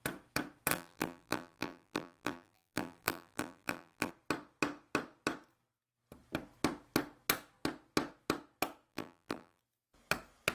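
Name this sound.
hand saw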